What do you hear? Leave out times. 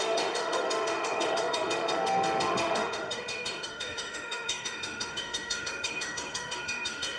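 A diesel freight locomotive's air horn, from the lead EMD SD70M-2, sounds the grade-crossing signal: two long blasts, a short one.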